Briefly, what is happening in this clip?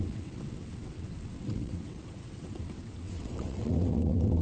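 Steady rain falling.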